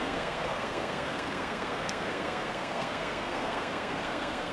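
Steady rushing of a swift, rocky stream running over rapids.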